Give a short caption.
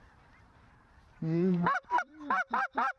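Hand-blown goose calls imitating lesser geese.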